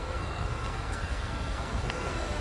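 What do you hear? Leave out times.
Steady low rumble of wind buffeting the microphone outdoors, with a faint steady high whine underneath and a few small clicks.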